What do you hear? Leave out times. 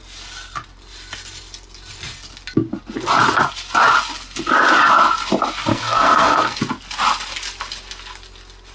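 A hand tool scraping and chipping hardened soil and rust crust off a buried, corroded antique iron in short, repeated strokes, with small clicks of loosened crumbs.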